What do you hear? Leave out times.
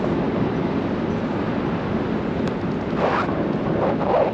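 Steady roar of city street traffic beside an open excavation site.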